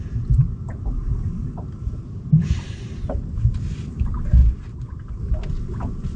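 Movement and handling noises in a small boat: a rustle and two dull thumps, about two and a half and four and a half seconds in, over a steady low rumble of wind and water.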